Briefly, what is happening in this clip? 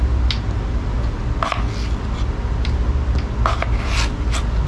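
Jungle King knife's hollow-ground blade cutting a raw potato: irregular bunches of short scraping strokes, over a steady low rumble.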